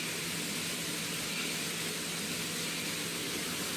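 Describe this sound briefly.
Steady machinery noise of a gypsum belt filter conveyor and its plant running. It is a constant hum with a strong hiss over it.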